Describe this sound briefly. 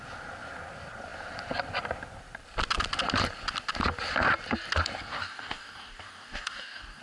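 A paraglider touching down on a gravel dirt track: airflow hissing on the helmet camera's microphone.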